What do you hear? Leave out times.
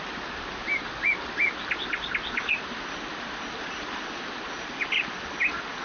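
Small birds singing.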